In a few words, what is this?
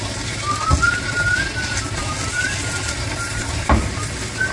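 frying food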